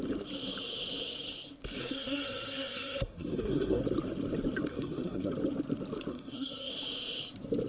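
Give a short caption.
Scuba diver breathing through a regulator underwater.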